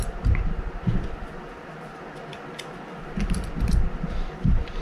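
Light clicks and dull handling knocks from the side plate of a Shimano TLD15 lever-drag reel being worked by hand, in two bouts: during the first second and again from about three and a half to five seconds in, quieter in between.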